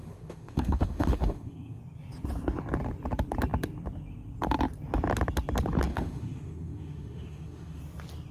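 Footsteps and shoe scuffs on a concrete floor, in three short bursts.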